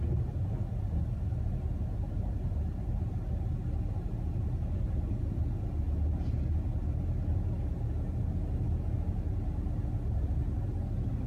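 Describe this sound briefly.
Low, steady diesel engine rumble from a McNeilus rear-loader garbage truck on a Mack chassis as it works and drives along the street, heard through the windshield of a car.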